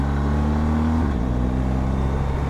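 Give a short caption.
BMW R 1250 GS boxer-twin engine pulling away and accelerating, its pitch climbing.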